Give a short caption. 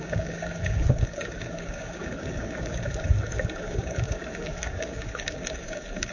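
Underwater sound heard through a camera housing.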